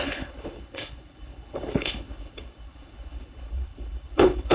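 Handbag and its strap hardware being handled, with a few sharp clicks: one about a second in, another a second later, and a quick run of clicks near the end.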